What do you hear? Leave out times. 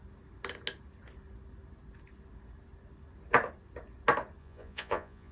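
A small ceramic bowl of frozen blueberries being handled: several light, sharp clinks and taps of the bowl and the hard frozen berries as fingers pick them out.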